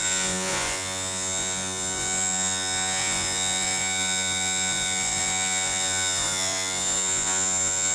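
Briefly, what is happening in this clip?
Align T-Rex 150 DFC micro RC helicopter flying 3D aerobatics: the high-pitched whine of its electric motor and spinning rotor, rising and falling in pitch as the throttle and blade pitch change.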